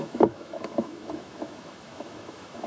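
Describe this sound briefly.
Cables and small objects being handled and shifted on a cluttered shelf.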